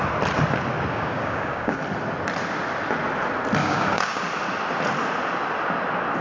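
Ball hockey play in a gymnasium: a string of sharp clacks and knocks from hockey sticks striking the floor, each other and the ball, over a steady echoing din of the hall.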